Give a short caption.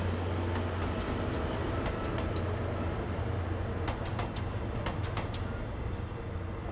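Diesel-hydraulic locomotive DHL 9001 running, its engine a steady low drone under heavy rumbling.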